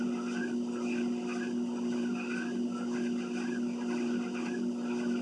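Motorized treadmill running: a steady motor hum with a higher whine that wavers up and down over it.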